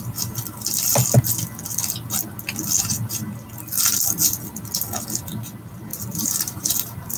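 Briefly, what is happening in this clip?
Scattered rustling and light clicks of a person shifting and touching things close to the microphone, with a few sharper clicks now and then.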